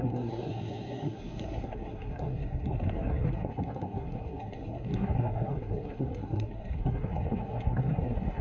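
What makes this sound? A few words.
scuba bubbles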